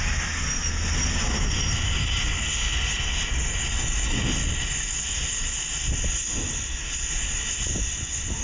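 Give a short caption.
Cab sounds of Santa Fe 3751, a 4-8-4 steam locomotive, on the move: a steady hiss of steam over the low rumble of running gear and wheels on rail.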